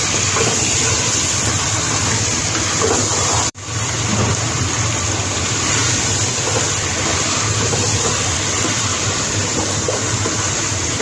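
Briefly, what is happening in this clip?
Raw beef pieces sizzling in oil and fried spice paste in a pot as they are stirred with a wooden spoon: a steady hiss with a few faint scrapes of the spoon.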